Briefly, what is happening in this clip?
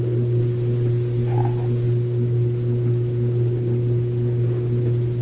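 A steady low hum with a fainter steady tone above it, unchanging throughout.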